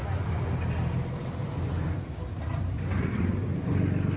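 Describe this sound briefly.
Boat engine running low and steady.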